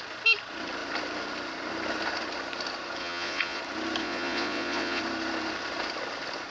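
Hartford VR150's 150cc air-cooled single-cylinder engine running at low speed over a rough gravel track, with scattered small clicks and rattles. A short, sharp high-pitched beep about half a second in is the loudest sound.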